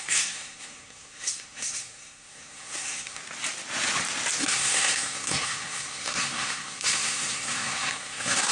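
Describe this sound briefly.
Dry brush and bamboo crackling and rustling as a working elephant pushes through the undergrowth.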